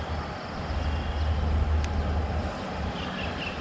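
Wind buffeting the action camera's microphone as a low rumble, strongest midway. There is a single sharp click about two seconds in, and near the end a rapid, regular high chirping begins, about four chirps a second.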